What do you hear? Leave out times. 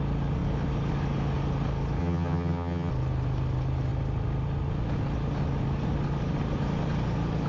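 Single-cylinder four-stroke engine of a 2001 Honda Recon 250 ATV running steadily under way on a dirt trail.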